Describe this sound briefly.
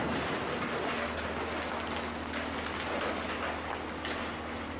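High-rise demolition: concrete breaking up and debris clattering down over a steady engine hum.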